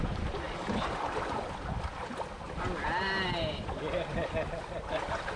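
Wind buffeting the microphone and water rushing past a small sailboat under sail. A brief high-pitched voice comes about halfway through.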